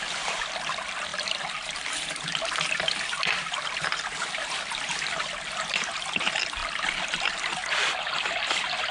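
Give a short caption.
A small stream runs steadily, with sharp clacks of flat stones knocking together as they are set into a dry stone wall, several at irregular intervals.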